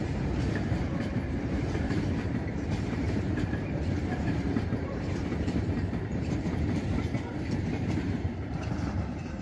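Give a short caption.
Freight train of loaded hopper wagons rolling through, wheels clattering over rail joints with a steady clickety-clack and rumble.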